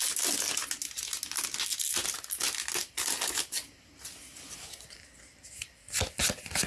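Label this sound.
booster pack wrapper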